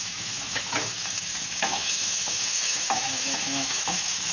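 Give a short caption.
Sliced onions frying in hot oil in a pan. A few knocks come first.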